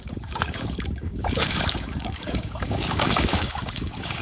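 Hooked silver carp thrashing at the water's surface, splashing repeatedly, with a steady low wind rumble on the microphone.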